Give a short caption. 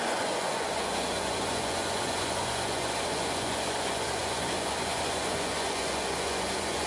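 BMW E39 M5's S62 V8 idling steadily.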